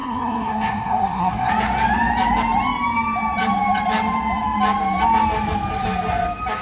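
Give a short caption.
Sirens of responding FDNY emergency vehicles. Early on, one siren repeatedly winds up quickly and slides slowly back down.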